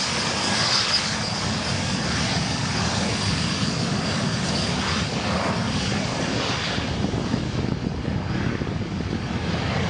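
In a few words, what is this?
jet engine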